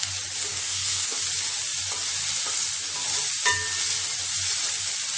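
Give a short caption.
Chopped onions with ginger-garlic paste and garam masala sizzling in hot oil in a non-stick kadai, stirred with a wooden spatula that scrapes and taps against the pan a few times.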